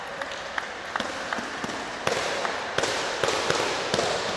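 Sharp smacks of a sepak takraw ball being kicked and hitting the court during a rally, over a background of hall noise. Several louder, echoing hits come in the second half.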